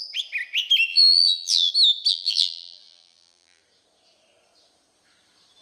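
Oriental magpie-robin singing: one fast phrase of about three seconds of clear whistled notes, quick up-and-down slurs and falling whistles, which then stops.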